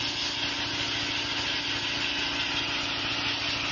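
Pressure washer running steadily: its motor and pump make a fast, even pulse beneath the hiss of the water jet on a motorcycle's drive chain and rear sprocket, rinsing off chain cleaner.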